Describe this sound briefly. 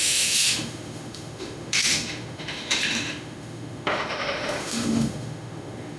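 Cap being twisted off a 2-litre plastic bottle of fizzy drink.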